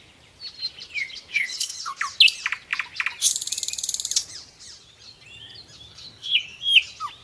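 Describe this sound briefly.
Common nightingale singing: a varied run of whistled notes, quick repeated note series and fast stuttering trills, broken by four loud, dense rattling passages.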